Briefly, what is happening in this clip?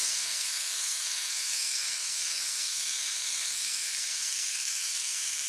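Steam locomotive venting steam in a loud, steady hiss that bursts on suddenly and holds without a break, with no exhaust chuffs.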